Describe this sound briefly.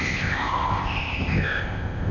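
Electric go-kart squealing its tyres through corners in several spells, over a steady low rumble of the kart running on tarmac.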